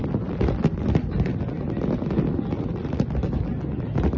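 Aerial fireworks bursting in quick succession: a continuous rumble of booms with sharp cracks several times a second.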